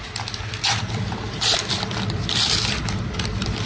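Brown paper bag crinkling and rustling as it is torn open by hand around flatbread, with three louder crinkles about a second apart. A steady low hum runs underneath.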